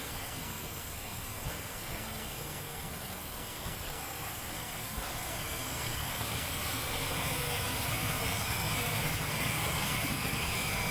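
Engines running steadily, with a hiss that grows louder about halfway through.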